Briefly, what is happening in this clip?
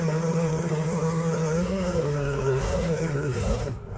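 FPV racing quadcopter flying close by.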